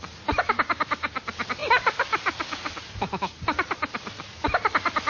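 A man's rapid, stuttering 'oh-oh-oh' cries in quick runs of about eight to ten a second, with short breaks between runs, as cold shower water hits him. The hiss of the shower spray runs under them.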